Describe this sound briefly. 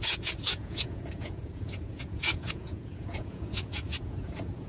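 Putty knife scraping and tapping as wall putty is scooped from a tub and spread over a damaged wall: short, irregular clicks and scrapes over a low steady hum.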